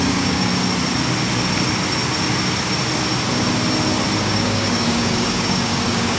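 Steady roar of a waterfall: an even, unbroken rush of falling water.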